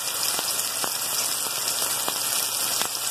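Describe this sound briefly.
Tomato, chilli and egg mixture sizzling and bubbling in a frying pan.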